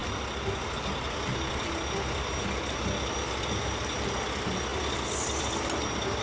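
Motor vehicle engine running steadily with a low rumble, with a brief hiss and a click about five seconds in.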